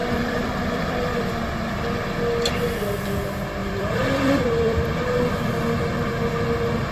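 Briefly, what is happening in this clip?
Fat Truck all-terrain vehicle's engine running as it crawls over sharp rock mounds.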